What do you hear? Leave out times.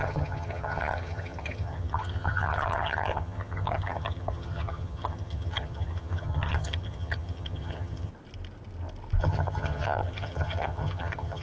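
Band-powered speargun firing underwater.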